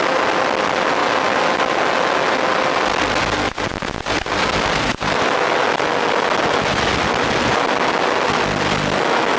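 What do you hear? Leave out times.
Audio carried over a weak 10 mW analog FPV video link from a model plane in flight.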